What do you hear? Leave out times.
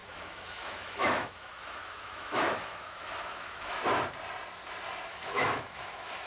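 Chesapeake & Ohio 2716, a 2-8-4 steam locomotive, working a train at low speed.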